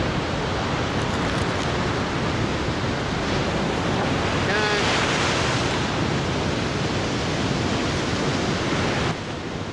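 Ocean surf breaking on the beach, a steady rushing noise mixed with wind on the microphone. A short high-pitched call comes through about four and a half seconds in, and the rushing drops a little near the end.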